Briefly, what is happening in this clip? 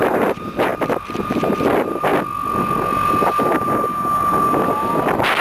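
MiG-15UTI jet trainer's turbojet engine running as the jet rolls past on the runway, a steady high-pitched whine, with heavy wind buffeting on the microphone.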